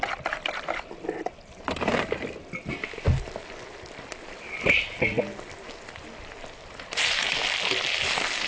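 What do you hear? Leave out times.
A wire whisk clicks quickly against a bowl while eggs are beaten, with a few knocks.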